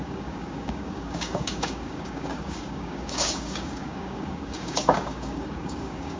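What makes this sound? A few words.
cat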